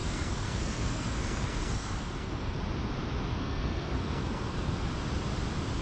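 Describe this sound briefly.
Heavy rain and muddy runoff water cascading over rock ledges into a flooded stream, a steady rushing noise.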